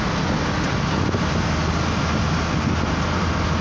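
Inside a heavy truck's cab at highway speed: a steady low engine drone under constant road and wind noise.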